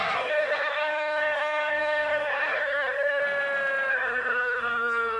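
A radio football commentator's prolonged goal cry: one long shouted note held for about six seconds, its pitch sagging slowly as it goes.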